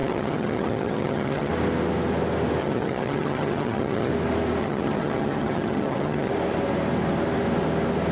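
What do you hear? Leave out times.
Small propeller airplane's engine and propeller running steadily at climb power after takeoff, a loud, even drone heard inside the cabin.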